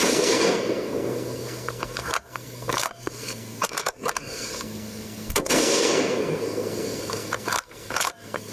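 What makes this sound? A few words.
rifle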